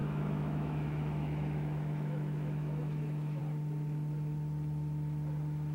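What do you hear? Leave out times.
A steady low hum with a few fainter steady tones over a wash of outdoor road noise.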